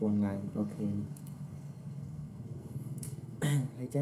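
A voice talking in short phrases over a steady low hum, with a brief hissing sound near the end.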